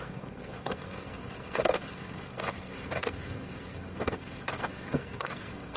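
Fine-mesh metal sieve being tapped to sift flour and cocoa powder into a glass bowl: a series of about ten sharp taps, roughly one every half second, the loudest a double tap about one and a half seconds in.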